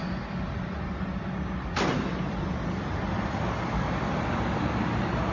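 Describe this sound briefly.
Pulsed laser welder firing a fast, steady train of sharp pulses as it welds a stainless steel pipe on a rotary fixture.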